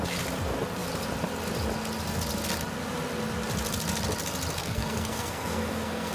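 Red Roo tracked stump grinder's engine running steadily under load while its spinning cutter wheel grinds into a tree stump, with short bursts of harsher chipping noise as the teeth bite into the wood, once at the start and again near two and a half seconds in.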